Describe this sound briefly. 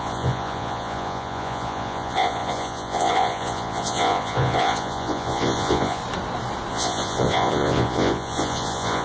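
Handling noise at stainless steel herb tincture presses.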